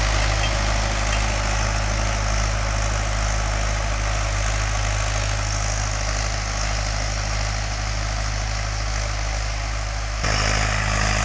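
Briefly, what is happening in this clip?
Mahindra 575 DI tractor's four-cylinder diesel engine running steadily under load while it drives a 6-foot Shaktiman rotavator through the soil. The sound slowly fades as the tractor moves away.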